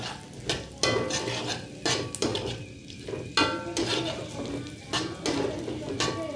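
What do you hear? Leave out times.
Metal spatula scraping and clacking irregularly against a wok as chopped garlic, shallots and red chilies are stirred and sautéed, with the oil sizzling underneath.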